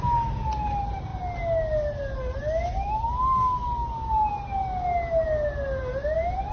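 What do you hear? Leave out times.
Korean 119 ambulance siren wailing.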